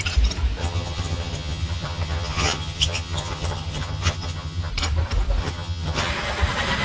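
Light metallic clicks and taps as parts are fitted back onto a Briggs & Stratton lawnmower engine by hand, over a low rumble. About two-thirds of the way in, a steady hiss sets in.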